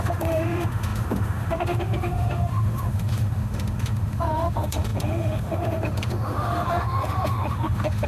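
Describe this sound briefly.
Chickens clucking inside their coop, with short calls coming on and off throughout, as the hens wait to be let out. A steady low hum runs underneath.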